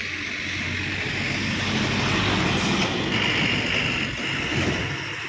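A truck passing close by, its engine and tyre noise swelling to a peak about two and a half seconds in and then fading away. A short, sharp hiss comes near the peak.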